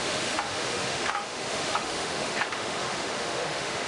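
Steady ocean surf hissing on a beach, with four short faint chirps over the first couple of seconds.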